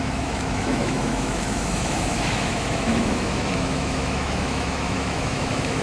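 Steady outdoor street noise: a low rumble of road traffic, with a slight swell in hiss about one and a half to two and a half seconds in.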